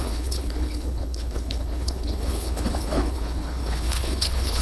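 Close-up chewing of a mouthful of grilled sausage, with small wet mouth clicks scattered through it, over a steady low hum.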